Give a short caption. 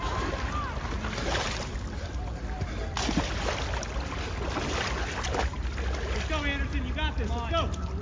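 Muddy water sloshing as a soldier crawls through a flooded trench, over a steady low rumble of wind on the microphone, with scattered distant shouts of encouragement.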